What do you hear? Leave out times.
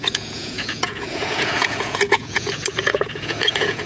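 Crushed aluminium beer can being handled and turned in the hand, the thin metal crinkling with many sharp clicks and short scrapes.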